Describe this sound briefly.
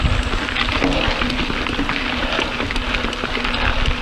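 Scott Spark mountain bike rolling fast over a dirt and gravel singletrack: a steady crackle of tyres on loose ground.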